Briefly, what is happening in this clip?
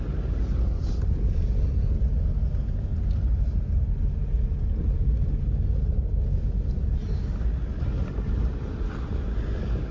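A vehicle driving, with a steady low engine and road rumble.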